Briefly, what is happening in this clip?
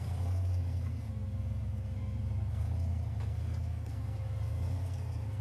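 Engine of a Toyota FJ40 rock-crawler buggy running at low revs under load as it crawls over rocks.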